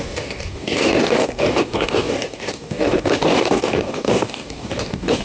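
A plastic sack rustling and crinkling while hands dig soil out of it, in irregular bursts.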